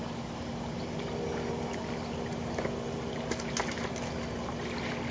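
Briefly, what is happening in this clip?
Calm lakeshore ambience: a steady wash of water noise under a constant low hum.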